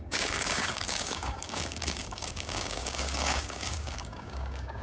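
Crinkling and rustling of plastic packaging being handled, starting suddenly just after the start and thinning out over the next few seconds.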